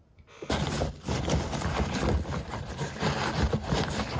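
A hand rummaging through foam packing peanuts in a cardboard box: a continuous rustling and scraping with small clicks, starting just under a second in after a brief hush.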